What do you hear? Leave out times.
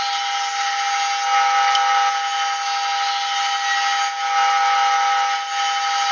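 Table saw switched on and running, ripping a knotty softwood slat along the rip fence: a loud, steady motor and blade sound with a pitched hum.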